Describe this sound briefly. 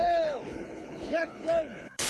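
Voices crying out with rising-and-falling pitch.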